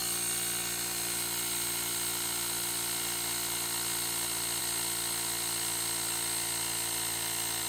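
GOOLOO GT160 portable battery-powered tire inflator's compressor running steadily at an even pitch while pumping air into a basketball through a needle adapter.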